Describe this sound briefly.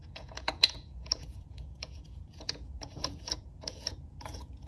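Metal handling clicks, taps and scrapes as the red mounting plate of a Feuling crankshaft runout tool is bolted and knob-tightened onto an aluminium Harley Evo engine case.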